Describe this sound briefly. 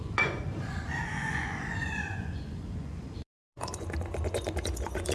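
Fresh coconut water poured from a green coconut into a ceramic bowl.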